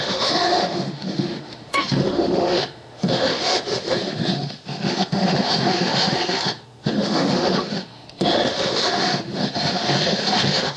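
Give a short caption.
A wooden spoon stirring and scraping dry flour and salt around the inside of a cooking pot, in long scraping passes with short breaks between them.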